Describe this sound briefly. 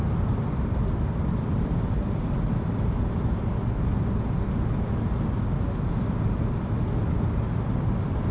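Crashed FPV quadcopter beeping to be found.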